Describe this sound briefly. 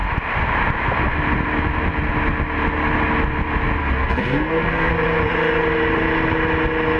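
2005 Acura TL's 3.2-litre V6 exhaust, with its mid muffler, resonator and third catalytic converter deleted, heard from outside the moving car. It drones steadily at cruise.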